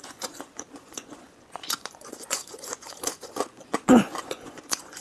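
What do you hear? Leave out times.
Close-miked chewing and wet mouth smacking from someone eating a meal of spicy fire noodles, with irregular louder bites.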